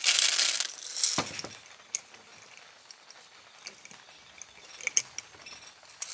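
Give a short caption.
Green coffee beans rattling and clinking against a stainless steel tray as hands sort through them before roasting. The sound comes in irregular bursts.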